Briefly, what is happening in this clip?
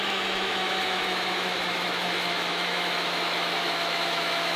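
NutriBullet blender motor blending a fruit and protein smoothie: a few small clicks.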